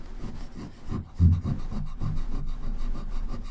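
Pink rubber eraser scrubbing pencil guidelines off drawing paper in quick, repeated back-and-forth strokes.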